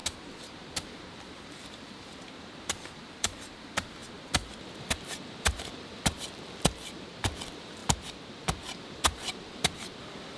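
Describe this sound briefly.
Small steel spade striking and chopping into dry, root-filled earth.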